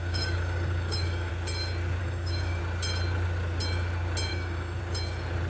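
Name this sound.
crossing bell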